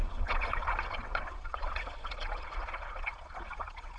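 Water splashing and trickling against a plastic kayak's hull as it moves through the water, in small uneven splashes over a low steady rumble.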